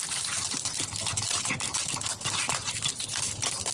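Small clear plastic packets of round diamond-painting drills being handled and counted: many short, irregular clicks and crinkles from the plastic and the beads shifting inside.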